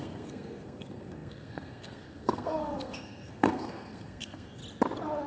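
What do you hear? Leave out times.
Tennis ball knocks: a few bounces of the ball on a hard court before the serve.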